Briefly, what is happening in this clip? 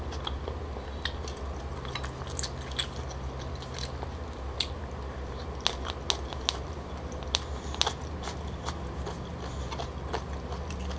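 Close-up mouth sounds of chewing and biting chewy rice cakes and squid balls, with frequent small clicks and taps. Wooden fork and spoon scrape and tap in a ceramic bowl. A steady low hum runs underneath.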